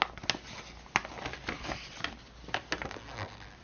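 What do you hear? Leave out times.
Paper rustling and crackling as a folded paper leaflet is unfolded by hand.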